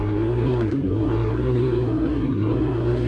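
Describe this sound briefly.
Small four-stroke Kawasaki KLX pit bike engine running under constantly changing throttle on a rough dirt trail, its pitch rising and falling as it revs and eases off, with scattered clatters and knocks from the bike over the rough ground.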